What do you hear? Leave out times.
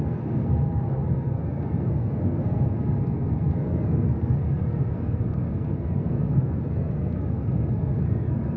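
Steady road and engine noise of a car cruising at motorway speed, a dense low rumble of tyres on the road.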